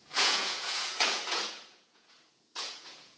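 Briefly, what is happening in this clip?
Metal tools clattering in a metal toolbox as it is rummaged through.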